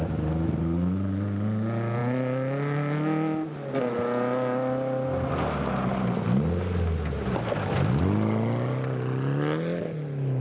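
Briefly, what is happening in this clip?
Rally car engines revving hard and shifting up through the gears as cars pass one after another on a gravel stage, the pitch climbing and dropping over and over.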